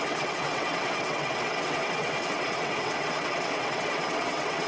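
Starter cranking the Case IH 9350 Steiger's diesel engine steadily without it catching: the engine is not getting fuel.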